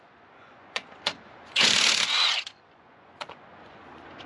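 Hand ratchet wrench worked in one quick run of clicking about one and a half seconds in, with a few single sharp metal clicks before and after.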